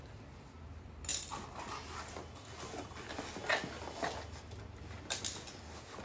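Scattered scrapes, rustles and clicks from a cardboard shipping box being handled and cut open on a tiled floor, with a sharp knock about five seconds in.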